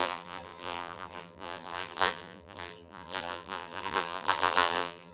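White packing paper crinkling and rustling in irregular bursts as it is pulled off a wrapped can by hand.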